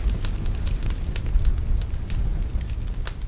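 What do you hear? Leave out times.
Large bonfire crackling.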